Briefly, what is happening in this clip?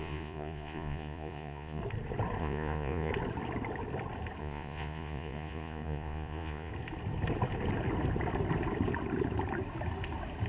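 Underwater scuba sounds.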